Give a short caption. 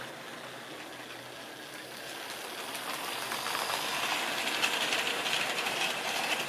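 Model railway train running along the track, its wheels rattling on the rails with occasional sharp clicks.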